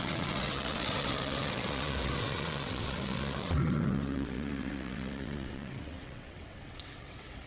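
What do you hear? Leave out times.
Four-wheel-drive engines revving as the vehicles push through deep mud holes.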